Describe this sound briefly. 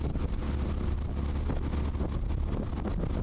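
A jon boat's outboard motor running at a steady pitch while the boat is under way.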